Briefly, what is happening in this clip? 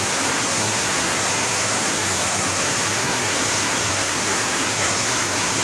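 Water rushing steadily as it pours in a small cascade into a muddy stream.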